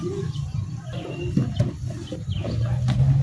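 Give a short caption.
Thick green leaf puree poured from a plastic bowl into a pot of hot soup, splashing and plopping into the liquid.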